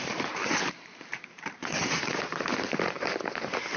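Padded paper mailer and plastic-sleeved sticker packets crinkling and rustling as the contents are tipped out and handled, with a brief lull about a second in.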